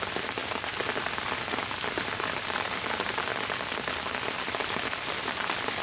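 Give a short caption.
Steady rain falling on bamboo foliage: a constant even hiss made of many separate drop hits, with no change through the whole stretch.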